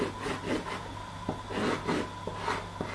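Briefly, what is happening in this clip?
Soft pastel stick scraping and rubbing across the grain of a primed linen board in short, irregular strokes.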